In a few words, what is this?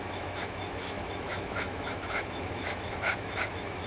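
pencil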